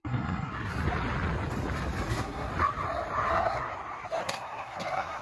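A brief test-tone beep with static, then a Jeep Gladiator pickup straining up steep slickrock: engine running hard while the tyres spin and scrabble on the rock, with a steady rumble and shifting squeal.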